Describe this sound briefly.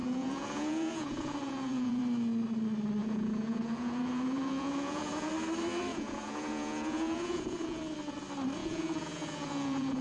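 Superbike engine heard from the rider's seat at racing speed. Its note climbs and falls over and over as the rider accelerates out of corners and slows into them, with quick drops in pitch at gear changes.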